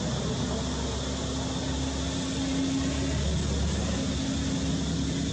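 A motor droning steadily over a constant background hiss, its hum dropping out briefly a little past the middle and then returning.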